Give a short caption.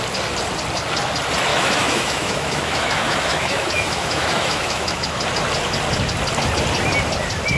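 Small waves lapping on a pebble shore, with a fast, even, high ticking in the background and a few faint chirps.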